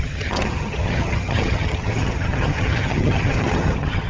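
Wind buffeting the microphone over the rolling noise of knobby mountain-bike tyres on a dry, sandy dirt trail during a descent. A sharp clack about half a second in, with a few lighter knocks from the bike after it.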